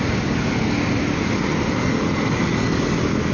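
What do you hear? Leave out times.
Road traffic of cars and motorcycles passing on a winding road.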